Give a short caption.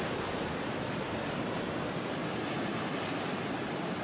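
Sea surf breaking on a beach, with wind: a steady rushing noise.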